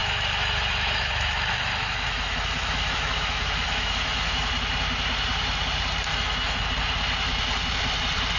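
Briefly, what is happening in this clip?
Tractor engine running as it tows a trailed boom field sprayer, with a constant hiss over it.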